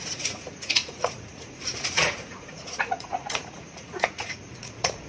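Scattered short, sharp bird chirps and clicks, about ten at irregular intervals, over a faint background hiss.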